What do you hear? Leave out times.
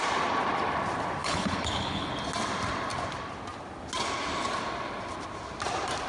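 Badminton rally.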